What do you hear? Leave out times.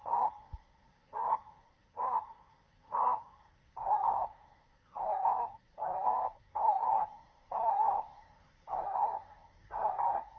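Slowed-down bulbul calls, dropped in pitch to stand in for a Microraptor's voice.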